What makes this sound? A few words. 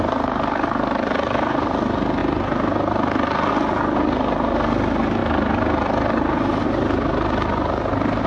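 helicopter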